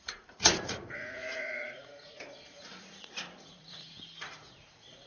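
Sheep bleating several times, with one sharp knock less than a second in.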